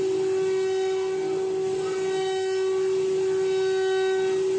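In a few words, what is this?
CNC router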